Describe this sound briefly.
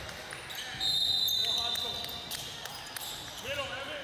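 Basketball game sounds in a gym: a ball bouncing on the hardwood court and players' shouts echoing in the hall.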